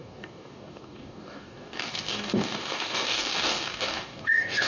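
Plastic packaging crinkling as it is handled, from about two seconds in, with one sharp thump partway through. Near the end a high whistled note starts, dipping slightly in pitch.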